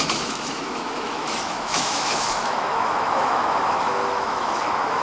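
Stockholm metro train noise: it comes in abruptly with a few sharp clicks, then settles into a steady rushing rumble that grows slightly louder.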